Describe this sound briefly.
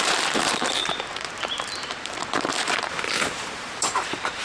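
Camping gear and metal cookware being handled.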